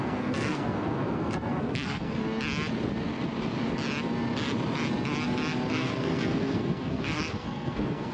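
Yamaha YZ125 single-cylinder two-stroke dirt bike engine running under way, with its pitch swinging briefly about one and a half seconds in. Short sharp crackles recur throughout.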